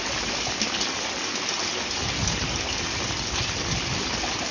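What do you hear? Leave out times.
Steady heavy rain falling into a flooded alley, splashing on standing water.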